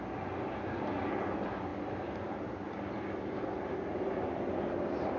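Steady low background hum with a faint hiss, with no distinct events.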